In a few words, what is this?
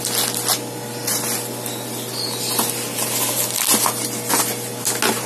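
plastic bag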